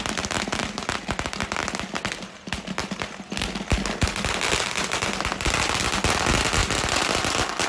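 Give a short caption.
Long strings of firecrackers (bakuchiku) going off on the road in a continuous rapid crackle of bangs.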